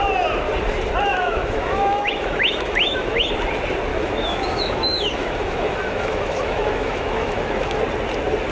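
Open-air crowd murmur at a swimming race, over the splash of swimmers. In the first half, several short bird calls (quick rising and falling whistles and chirps) stand out, ending in three sharp rising whistles.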